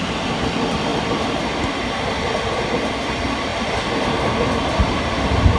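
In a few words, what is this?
electric train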